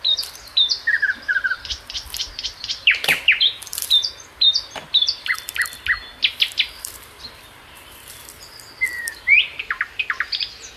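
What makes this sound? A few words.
knife sharpening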